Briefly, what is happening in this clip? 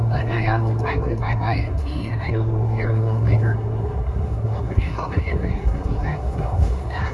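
Indistinct talking from people in a small open-air group.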